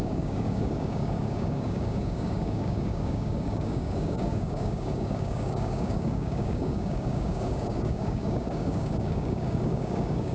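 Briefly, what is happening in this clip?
BMW R1200C motorcycle's boxer twin running steadily at a cruise, heard as an even, low rumble mixed with wind and road noise on the camera's microphone.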